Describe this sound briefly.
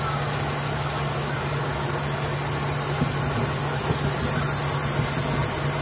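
Steady stovetop cooking noise: food frying and toasting on the hob, an even hiss over a constant low hum.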